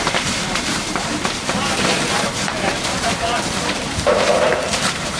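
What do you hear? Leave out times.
Fire hose streams spraying onto a burning scrap and rubbish pile: a steady rushing hiss full of sharp crackles and pops, with voices in the background.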